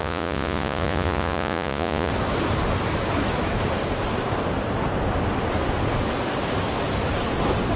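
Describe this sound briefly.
Steady rush of water pouring from a waterslide outflow and an artificial rock waterfall into a splash pool.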